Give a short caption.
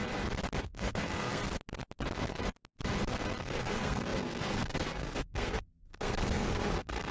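Loud, even hiss of radio static from an analog FPV video link, cut by many brief dropouts to silence.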